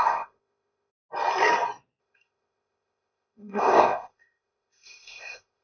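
Wire whisk stirring cream of chicken soup and chicken stock in a baking dish, heard as several short bursts of scraping and sloshing about a second apart.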